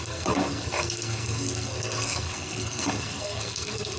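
Pakoras deep-frying in hot oil in a metal kadai, a steady sizzle, with a few knocks of a metal spatula against the pan as they are turned, the loudest about half a second in.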